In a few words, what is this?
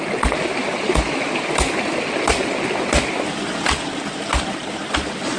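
digging tool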